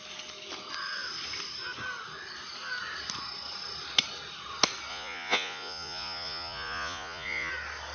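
A knife chopping duck meat on a wooden block, with three sharp knocks in the middle. Crows caw in the background, and a high chirp repeats a little more than once a second.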